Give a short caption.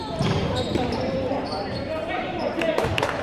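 Basketball being dribbled and bouncing on a hardwood gym floor during play, with players' voices calling out and echoing in the large hall.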